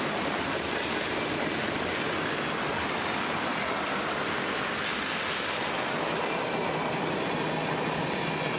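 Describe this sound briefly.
A CSX mixed freight train's hoppers and tank cars rolling past close by at speed: a loud, steady noise of steel wheels running on the rails that carries on without a break.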